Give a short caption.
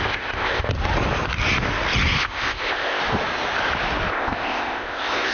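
Ice hockey skates scraping and carving on rink ice during play, with scattered sharp clicks and wind rushing over the microphone.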